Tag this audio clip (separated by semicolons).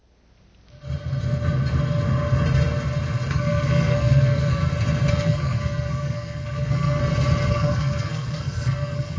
vault; drag; stone; field-recording; grind; crypt; foley; sarcophagus; foley-sound; ground; treasure; scrape; grinding; scraping; dragging; heavy; door; floor; basement